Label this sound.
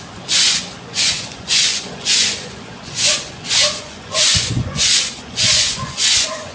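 broom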